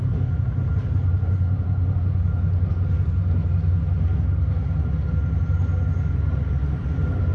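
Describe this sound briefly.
Passenger train rolling into a station: a steady low rumble of wheels and coaches, with scattered clicks over the rail joints and a faint high steady whine.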